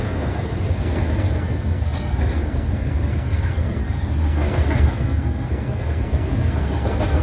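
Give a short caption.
Intermodal freight train rolling past on steel rails: a steady rumble of wheels and cars, with occasional sharp clacks as wheels cross rail joints.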